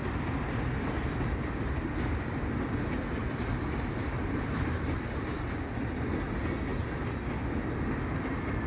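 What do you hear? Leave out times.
Empty hopper wagons of a long freight train rolling past close by: a steady, loud rumble and rattle of steel wheels on the rails.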